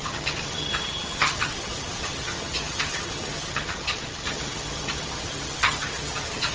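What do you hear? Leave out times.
Mechanical keyboard with hot-swappable switches being typed on.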